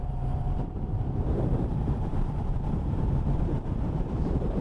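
Honda Hornet 600's inline-four engine running steadily at cruising speed, with road noise, heard from a camera mounted on the motorcycle.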